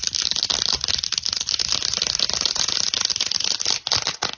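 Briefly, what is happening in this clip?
Long false fingernails rapidly tapping and scratching on a glossy plastic phone case.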